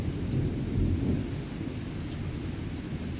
Soundscapes > Nature
STORM-Samsung Galaxy Smartphone, CU Thunder Rumbles, Crashes, Rain Nicholas Judy TDC
Thunder rumbles and crashes with rain.